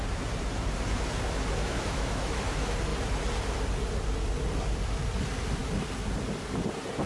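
Wind buffeting the microphone over the rush of choppy sea, a heavy steady rumble with a faint constant hum beneath; the rumble drops briefly near the end.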